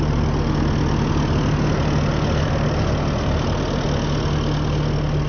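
Kubota SVL75-2 compact track loader's diesel engine running steadily, with its stud-fitted rubber tracks grinding over ice and packed snow.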